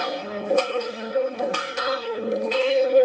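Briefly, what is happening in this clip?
Two smaller church bells cast by the Marinelli foundry of Agnone, swung full-circle in a distesa, their clappers striking in a continuous, overlapping peal.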